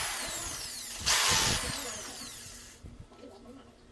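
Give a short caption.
Power drill with a step bit boring holes through a solid-body guitar's body for knobs.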